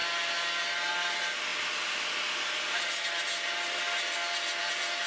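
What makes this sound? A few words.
hammer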